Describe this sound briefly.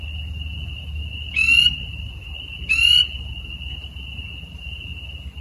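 A chorus of frogs or insects trilling steadily at one high pitch.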